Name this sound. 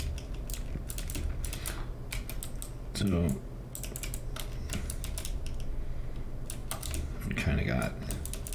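computer keyboard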